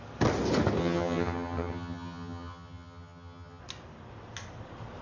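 Metal silencer insert (db killer) going into a motorcycle's aftermarket muffler can: a sudden metallic clatter about half a second in that trails off as a rattle over about two seconds, followed by two light clicks near the end.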